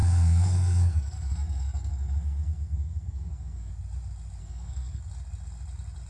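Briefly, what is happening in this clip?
Supercharged Ford 5.0 Mustang V8 engine.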